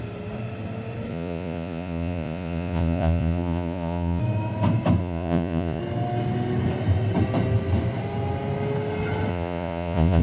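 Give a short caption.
Hankyu new 1000 series EMU accelerating, heard inside the passenger car: the Hitachi permanent-magnet synchronous traction motors and their inverter give several whining tones that rise slowly and steadily in pitch over the running rumble, getting louder as speed builds.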